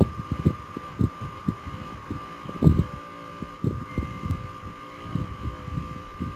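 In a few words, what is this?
thuds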